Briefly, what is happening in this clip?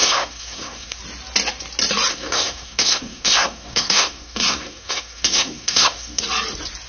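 Food sizzling in a frying pan while a utensil stirs it.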